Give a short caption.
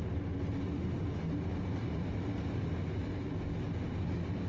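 Class 59 diesel locomotive 59206 passing.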